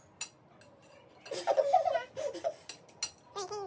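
Candy canes clicking and clattering against plates as they are hooked and dropped: a scattering of sharp clicks, with a burst of giggling laughter about one and a half seconds in and a short laugh near the end.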